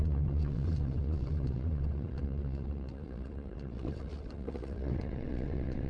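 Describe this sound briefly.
Car engine and road noise heard from inside the cabin while driving.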